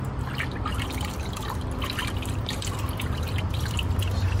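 Water in a shallow paddling pool splashing and dripping as hands move a puppy about in it: light, irregular small splashes and drips.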